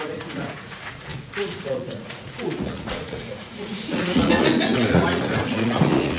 Choire practice in school, Tartu, Estonia
choire, talk, footsteps
Tartu maakond, Eesti, European Union